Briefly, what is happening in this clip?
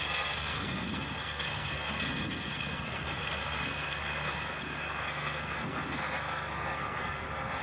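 International Harvester 956 XL tractor's six-cylinder diesel running steadily while pulling a field roller.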